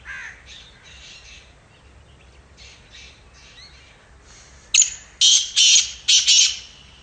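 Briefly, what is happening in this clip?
Black francolin calling.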